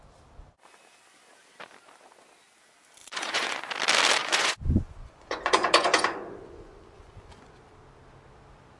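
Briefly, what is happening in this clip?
Scattered metal clinks and knocks, with some rubbing, from handling jack stands and trailer hardware under a steel boat hull.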